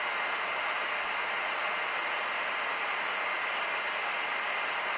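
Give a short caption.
Steady, even hiss with a faint high steady tone, with no clicks or knocks standing out from the soldering at hand.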